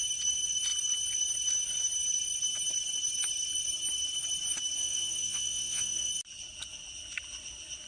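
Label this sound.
insects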